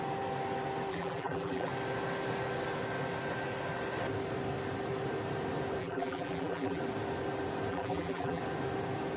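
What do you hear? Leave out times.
Automatic egg washing machine running: a steady whirring hiss from its roller conveyor, water pump and spray chamber.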